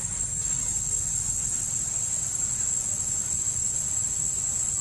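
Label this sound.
insect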